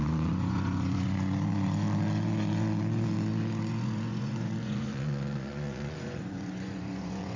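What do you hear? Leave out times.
Engines of lifted mud trucks revving hard as they drive through a mud pit, in several short clips cut one after another. The engine note rises and falls throughout.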